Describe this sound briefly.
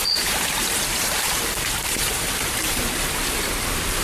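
Heavy rain and floodwater running across a road: a steady rush of water.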